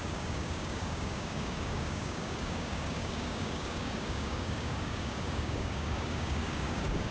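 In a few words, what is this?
rushing water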